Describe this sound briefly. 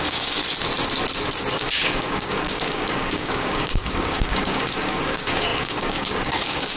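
Whole cumin seeds and bay leaves sizzling in hot oil in a nonstick frying pan, a steady hiss with many small pops as the spices temper.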